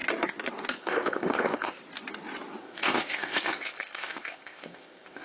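A freshly landed grouper flapping on the wooden plank floor of a small boat and being gripped with a lip grip: two spells of irregular knocks and rattles, the second starting about two and a half seconds in.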